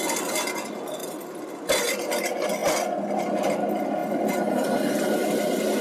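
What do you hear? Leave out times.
Tuk-tuk's small engine running with a steady, rattly drone as it drives along a city road.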